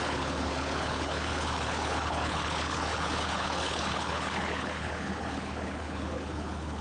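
A light aircraft's piston engine and propeller running at a distance, a steady drone that slowly fades as the plane moves away; its low hum drops out near the end.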